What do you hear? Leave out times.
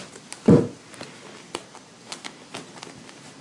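Kitten scuffling against and biting at sweatpants and their drawstring: irregular rustles and soft knocks of paws and fabric.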